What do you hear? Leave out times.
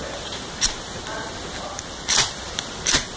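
Steel striker scraped hard down a ferro-rod fire starter (a survival flint bar), about five sharp scrapes at uneven intervals, each throwing sparks to light tinder.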